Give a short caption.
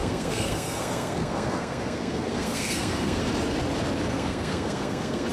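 Freight train cars rolling past close by: a steady loud rumble and clatter of wheels on rail.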